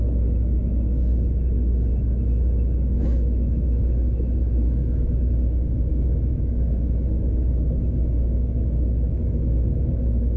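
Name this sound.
boat motor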